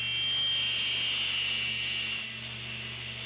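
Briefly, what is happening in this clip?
Table saw ripping a 2x4 lengthwise: a steady motor hum under the hiss of the spinning blade cutting through the wood.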